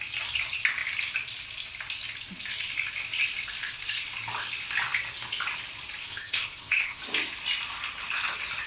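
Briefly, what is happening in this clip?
Eggplants frying in a pan of hot oil: a steady sizzle with scattered crackles and pops.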